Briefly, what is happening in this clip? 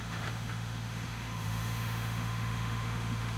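Sany SY50U mini excavator's diesel engine running steadily.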